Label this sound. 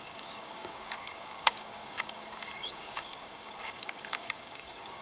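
bird ambience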